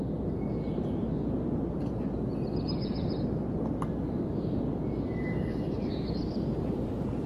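Outdoor ambience: a steady low noise with a few bird chirps, about two and a half seconds in and again near the end.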